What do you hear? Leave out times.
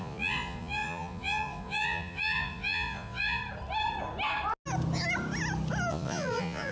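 American bully puppy whimpering.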